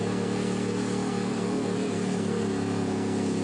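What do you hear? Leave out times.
Pickup truck engine running hard at high revs as the truck on 44-inch mud tires spins its wheels through deep mud.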